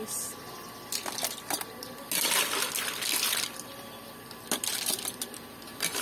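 Metal slotted ladle scooping mussels and crabs out of broth in a large metal wok: shells clattering and the ladle knocking against the pan, with the broth splashing. Several sharp clinks, the loudest about two seconds in, and short bursts of liquid sloshing.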